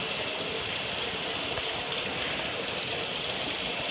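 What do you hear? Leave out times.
Steady rush and trickle of water flowing through fish-hatchery egg jars and spilling over into the fry tank. A faint, steady high-pitched tone runs under the water.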